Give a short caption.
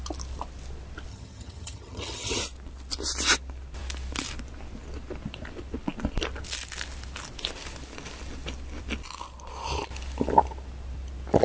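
Close-miked eating of chocolate cake: bites and chewing, with short, sharp mouth sounds scattered throughout.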